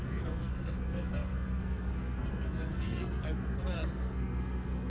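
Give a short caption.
A car ferry's diesel engines running with a steady low drone and several steady hum tones, heard from the vehicle deck.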